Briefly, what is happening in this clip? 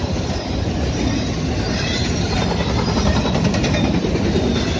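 Intermodal freight train cars (trailers on flatcars and double-stack container cars) rolling steadily past, steel wheels running on the rails with a continuous rumble and intermittent high-pitched wheel squeal.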